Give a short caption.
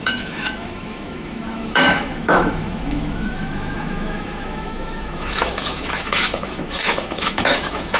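Metal spoon stirring and scraping in a stainless-steel bowl, clinking against its sides, mixing egg into rice flour, cornflour and spice powders for a fish-fry batter. A few separate clinks come first.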